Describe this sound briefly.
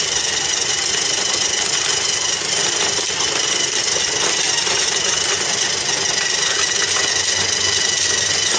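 Motor and gearbox of a ride-on toy taxi car whining and rattling steadily as it drives along concrete.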